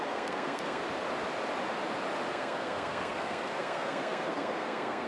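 Shō River rushing steadily over shallow rapids, a constant hiss of moving water.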